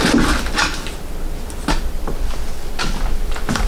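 A cardboard box being opened and handled by hand: a few scattered light knocks and scrapes of the flaps and what is inside.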